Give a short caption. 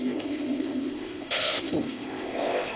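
A person eating from a metal bowl with a steel spoon: quiet mouth and spoon sounds.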